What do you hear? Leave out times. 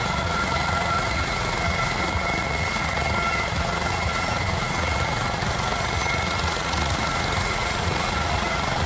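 Medical helicopter running on the ground with its turbine engines spooling up.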